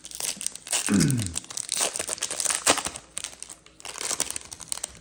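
Foil wrapper of a Topps Chrome baseball card pack crinkling and being torn open by hand, with the loudest rip about a second in and a sharp crackle near three seconds.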